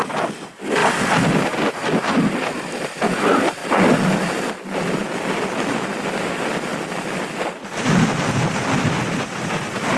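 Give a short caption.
Wind buffeting the microphone on a 50cc moped being ridden along a road, a dense rushing noise heaviest in the low end.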